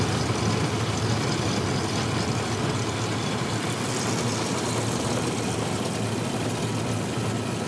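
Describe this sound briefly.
Gehl 1475 round baler running in the field behind a Kubota tractor: the baler's pickup and belts turning over the engine's steady running, a loud continuous machine noise.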